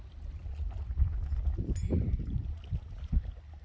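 Wind buffeting the microphone: a low, uneven rumble that swells about a second in.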